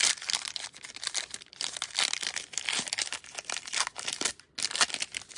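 Foil wrapper of a basketball trading-card pack crinkling and tearing as it is ripped open by hand, a run of uneven crackles.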